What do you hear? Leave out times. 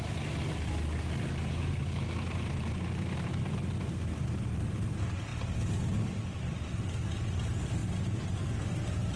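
Classic Chevrolet Corvette V8 engine running steadily at a loud level, a low rumble that wavers only slightly in pitch.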